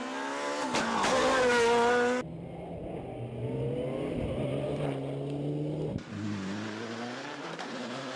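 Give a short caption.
Rally cars driven flat out on a stage, one pass after another: the engines rev hard, drop at each gear change and climb again as each car comes by. The first is a Škoda Fabia S2000.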